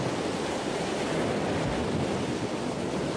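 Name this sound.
sea waves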